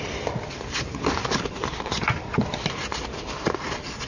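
Pokémon trading cards handled in the hands: a few faint, irregular clicks and scrapes as the cards are slid through the stack.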